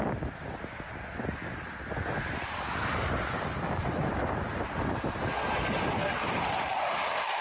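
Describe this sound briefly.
Four F/A-18 Super Hornet jets flying over in formation.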